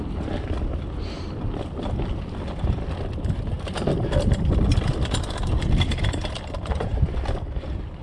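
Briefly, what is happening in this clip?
Mountain bike rolling down a dirt forest trail: tyres running over dirt and leaves and the bike rattling and clicking over bumps, with a steady low rumble underneath.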